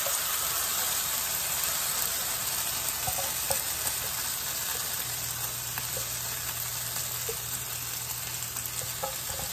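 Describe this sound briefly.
Diced chicken frying in olive oil in a skillet, a steady sizzle, while condensed cream of chicken soup slides from the can into the pan.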